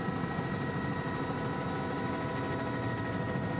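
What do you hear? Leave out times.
Helicopter in flight heard from inside the cabin: rapid, steady thumping of the rotor blades over a constant whine of several steady tones from the engine and drive.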